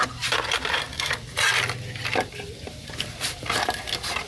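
Handling noise as objects are moved about in clutter: irregular clicks, knocks and rustling, with a louder rustling burst about one and a half seconds in.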